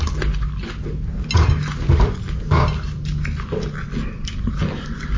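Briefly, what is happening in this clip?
Raw red bell pepper being chewed: a run of small crisp crunches and mouth clicks.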